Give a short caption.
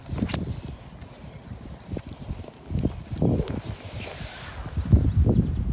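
Border collie puppies scuffling on grass and mouthing a person's hand, heard as irregular soft thumps and scuffs with a brief rustle of fabric.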